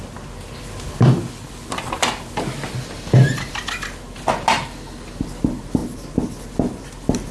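Marker tapping and knocking against a whiteboard as a word is written, with a few heavier thumps from the wobbly board, the loudest about a second in, then a quick run of light ticks.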